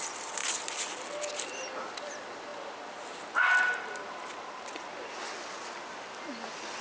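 A single short, loud animal call about three and a half seconds in, over a faint outdoor background with a few soft clicks.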